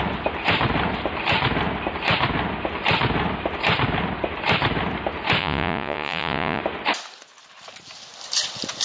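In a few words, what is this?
shotgun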